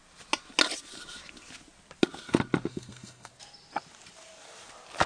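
A scattering of short, sharp knocks and clatters, as of objects being handled and set down, with a quick cluster of clicks about two and a half seconds in and a single knock near the end.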